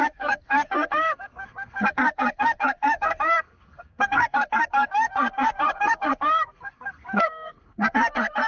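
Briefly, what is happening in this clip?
Goose call blown hard and fast.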